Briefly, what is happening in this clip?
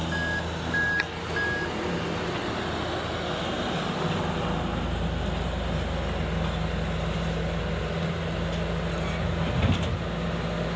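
Bobcat skid-steer loader's diesel engine running steadily close by.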